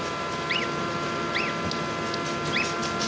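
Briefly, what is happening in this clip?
Embden gosling peeping from inside its pipped egg.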